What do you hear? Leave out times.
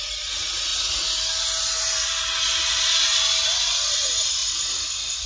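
Zip-line trolley running along the steel cable as a rider passes.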